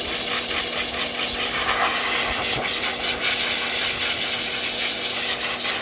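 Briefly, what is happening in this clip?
High-velocity dog dryer blowing air through its hose: a steady rushing hiss over a low, even motor hum. The air sound rises and falls a little as the nozzle is worked over the dog's coat.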